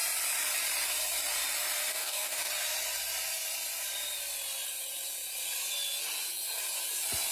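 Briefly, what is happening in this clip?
Angle grinder converted to a chainsaw with a 12-inch bar and chain, running while it saws through a log: a loud, steady hiss of chain cutting wood over a faint motor whine that sags slightly in pitch under load.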